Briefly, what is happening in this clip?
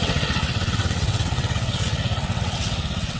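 Coleman BT200X mini bike's single-cylinder four-stroke engine running as the bike rides along the trail toward the camera.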